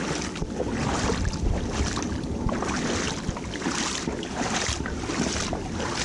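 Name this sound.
footsteps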